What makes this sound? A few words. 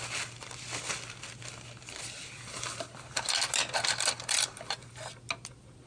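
paintbrush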